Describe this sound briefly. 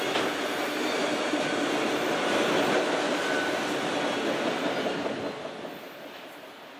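Autorack freight cars rolling past close by: a steady rumble and rattle of wheels and car bodies, with a few sharp clicks.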